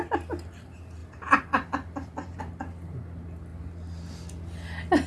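A lull in the table talk over a steady low hum in the room, with a few short, soft vocal sounds from the diners about a second in and again near the end.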